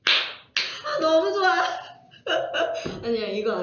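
Two sharp hand claps in the first second, then a woman's voice laughing and talking.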